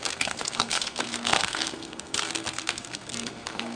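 Foil wrapper of a baseball card pack crinkling and tearing as it is ripped open by hand, a dense run of crackles.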